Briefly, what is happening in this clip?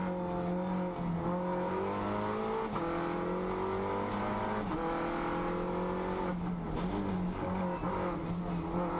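Race car engine heard from inside the cockpit, driven hard uphill.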